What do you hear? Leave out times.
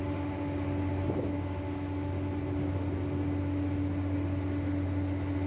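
Schafberg rack railway train running, heard from inside the carriage: a steady low drone with a constant whine over it.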